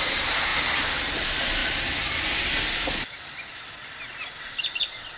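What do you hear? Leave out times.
Loud, steady hiss of steam venting from the cylinder drain cocks of Victorian Railways J class 2-8-0 steam locomotive J549 as it moves slowly.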